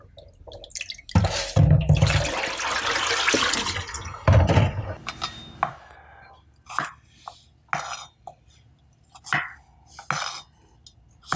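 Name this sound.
water tap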